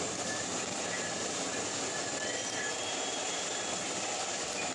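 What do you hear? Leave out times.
Coloured smoke flares burning on paving stones with a loud, steady hiss.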